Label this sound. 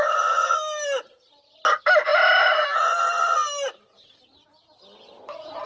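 rooster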